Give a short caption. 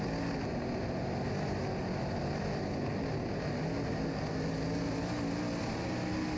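Dirt late model race car's V8 engine at racing speed, heard from inside the cockpit. The note climbs down the straights and drops off into the turns, several times over.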